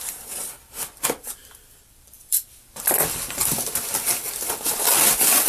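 Paper and cardboard packing being handled. A few light clicks and knocks come first; from about three seconds in there is a run of crinkling and rustling, loudest about five seconds in.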